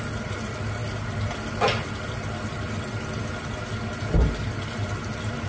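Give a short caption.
Water running steadily from a kitchen faucet into a stainless steel sink, rinsing soap suds out after scrubbing.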